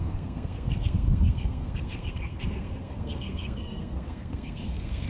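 Small birds chirping: scattered short high notes in quick little clusters, over a steady low rumble.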